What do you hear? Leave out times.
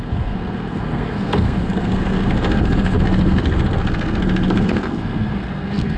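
Yamaha 90 hp outboard motor idling steadily on a small boat, with a few sharp knocks on the hull.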